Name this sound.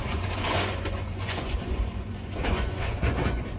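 excavator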